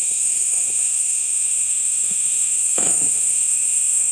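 Steady chorus of night insects such as crickets, a constant shrill high buzz with a second, lower band beneath it. About three seconds in, a brief lower sound cuts through it.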